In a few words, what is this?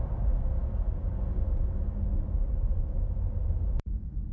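car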